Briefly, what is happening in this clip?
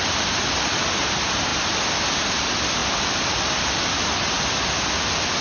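A waterfall and its rapids rushing in a loud, steady, unbroken wash of water noise.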